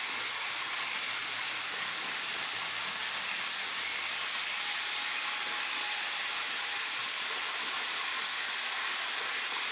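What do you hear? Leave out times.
HO scale covered hopper cars on metal wheelsets rolling along model track: a steady rolling rattle full of small clicks.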